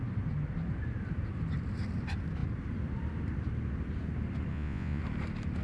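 Outdoor ambience in an open grassy field: a steady low rumble, a few sharp clicks, and faint bird chirps.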